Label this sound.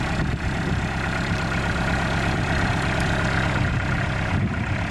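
tractor engine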